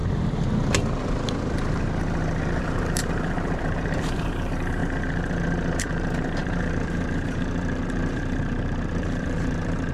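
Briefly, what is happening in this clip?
Outboard motor running steadily under throttle.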